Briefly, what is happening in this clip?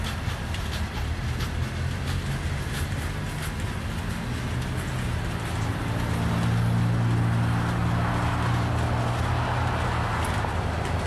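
Freight train cars rolling past at close range.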